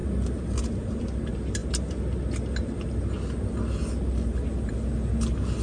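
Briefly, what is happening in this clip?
A man eating from a bowl with chopsticks: light, scattered clicks of the chopsticks against the bowl and chewing, over a steady low rumble.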